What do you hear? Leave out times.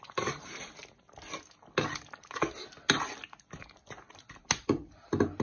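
A spoon knocking and scraping against a cooking pot as a thick mutton curry is stirred: a run of irregular clinks.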